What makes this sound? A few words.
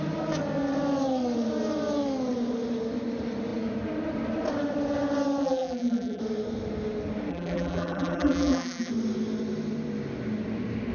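race car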